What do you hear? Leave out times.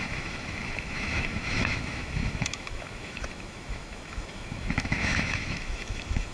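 Small clicks and taps of a plastic jar of bait dye being handled and its lid put back on, over a low wash of water lapping at a boat hull.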